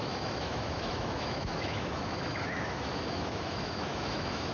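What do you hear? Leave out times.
Outdoor bush ambience.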